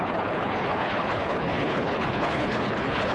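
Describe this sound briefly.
Jet engine noise from the Blue Angels' F/A-18s flying overhead in formation.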